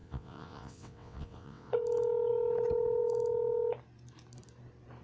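Telephone ringback tone: one steady two-second ring about one and a half seconds in, the sign that the dialled number is ringing at the other end. Light handling clicks and taps around it.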